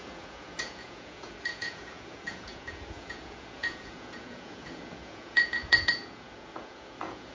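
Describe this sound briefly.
Metal spoon stirring soya sauce into water in a drinking glass, clinking against the glass sides again and again with a short ring after each clink.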